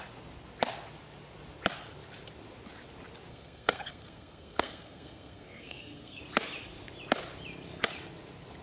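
A young coconut being chopped open with a blade: about nine sharp chops, roughly one a second, slightly irregular.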